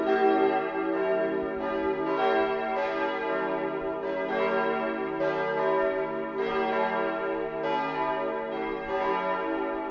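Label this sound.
church bells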